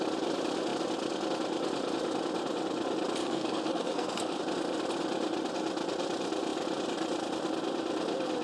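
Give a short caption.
Loud, steady engine noise, unchanging in pitch and level.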